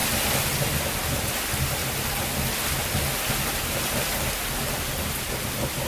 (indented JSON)
{
  "title": "koeln, beginning thunderstorm - koeln, descending thunderstorm, very hard rain",
  "description": "recorded june 22nd, 2008, around 10 p. m.\nproject: \"hasenbrot - a private sound diary\"",
  "latitude": "50.97",
  "longitude": "6.94",
  "altitude": "50",
  "timezone": "GMT+1"
}